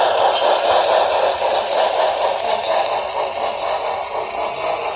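Model train running along the track, heard up close from on board: a steady whirring rattle of its motor and wheels on the rails.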